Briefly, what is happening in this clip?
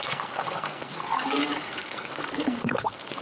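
Water trickling and pouring as a soft plastic water bottle is filled by hand, with several sharp clicks and knocks of the bottle being handled.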